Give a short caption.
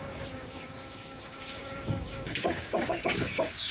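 Farmyard chickens, a rooster crowing and hens clucking, with small birds chirping over a steady high-pitched drone.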